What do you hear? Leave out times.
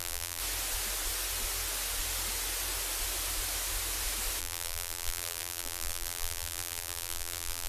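Loud, unchanging static-like hiss with a strong low hum beneath it; no distinct events stand out.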